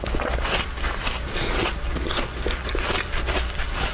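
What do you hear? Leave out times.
Close-miked chewing of thin pieces of ice: irregular crunching and sharp cracking as the ice breaks between the teeth.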